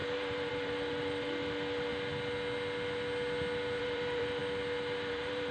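High-speed rotary tool used as a DIY CNC router's spindle, running with a steady whine while its engraving bit cuts into MDF.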